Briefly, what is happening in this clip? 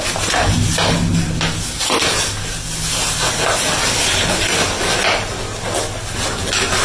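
Paper flour bag rustling and crinkling as it is handled and flour is scooped out, with a few sharp knocks and taps among the rustling.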